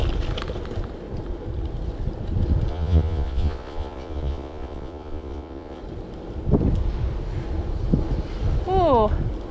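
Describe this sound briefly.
Wind buffeting the microphone of a bicycle-mounted camera while riding, an uneven low rumble.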